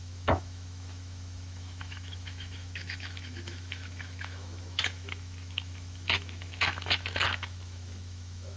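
Foil wrapper of a hockey trading card pack crinkling and tearing open, light crinkles building to several sharp crackles in the last few seconds. A single tap sounds about half a second in.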